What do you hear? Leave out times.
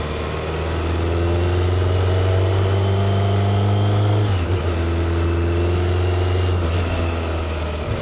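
BMW K1100LT's inline-four engine under way.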